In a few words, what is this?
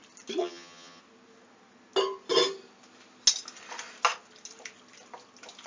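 pan stirring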